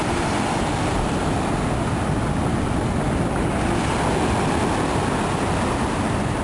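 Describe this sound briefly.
Surf breaking on the beach, with wind buffeting the microphone in a heavy low rumble.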